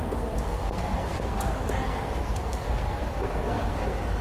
Segitzdamm, Berlin, Germany - The elevated U-Bahn moans, traffic flaps on cobble stones
The sound of the U-Bahn across Wassertorplataz and the very close sound of cars along the cobbled street. It's an open noisy acoustic. But walk off the street behind the buildings here and a quite different sound world exists.